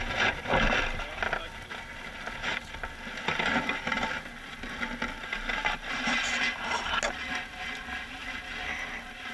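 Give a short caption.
Close handling noise from a fish in a landing net being worked on a boat: net mesh rustling and scraping, with several sharp knocks.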